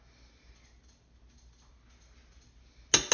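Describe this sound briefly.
Kitchen utensils being handled: faint light clicks and handling noise.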